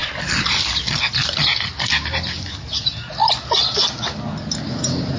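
Dogs lapping water from a plastic bucket, a run of quick irregular wet laps, with a couple of short dog noises about three and a half seconds in.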